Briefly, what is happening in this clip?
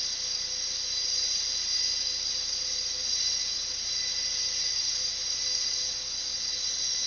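Airbus A400M's Europrop TP400 turboprop engines running on the ground.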